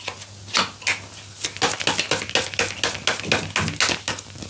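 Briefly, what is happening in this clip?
Oracle cards being shuffled and handled by hand: a fast, uneven run of light clicks and rustles of card stock.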